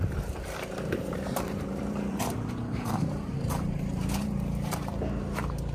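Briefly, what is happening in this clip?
Footsteps crunching on gravel in irregular, scattered steps, over a steady low engine hum from a vehicle or machine running nearby.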